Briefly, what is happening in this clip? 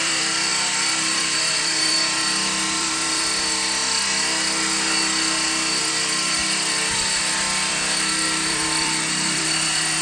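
E-flite Blade 400 electric RC helicopter hovering, its electric motor whining steadily with the whir of the spinning rotor blades.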